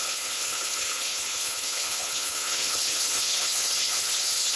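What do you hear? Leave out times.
Sesame seeds and peanuts crackling in hot oil in a pot, with many sharp, irregular pops.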